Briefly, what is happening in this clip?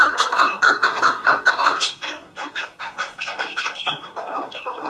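Chukar partridge calling. It gives a few loud, harsh calls.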